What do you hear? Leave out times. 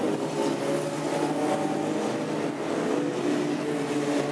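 Motorcycle engines going by one after another.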